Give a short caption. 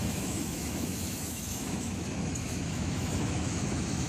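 Florida East Coast Railway freight train's autorack cars rolling past at steady speed: continuous wheel-on-rail rumble and clatter, even in level throughout.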